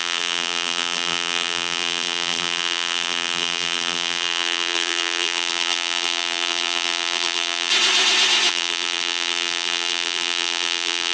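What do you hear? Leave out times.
Bosch PBD 40 bench drill press, a 710 W machine, running under load as its bit bores into a thick wooden beam: a steady motor whine with the bit cutting through wood.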